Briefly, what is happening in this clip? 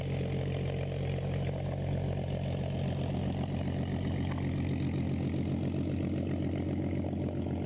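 WWII fighter V-12 piston engines, a Supermarine Spitfire's and a P-51 Mustang's, running at low power as the aircraft taxi on the ramp.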